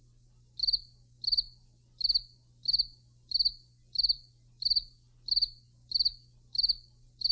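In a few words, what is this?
cricket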